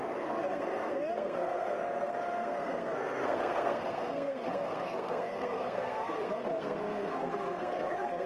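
Chatter of many voices from a crowd of onlookers, steady throughout, over the running of S gauge model trains on the layout's track.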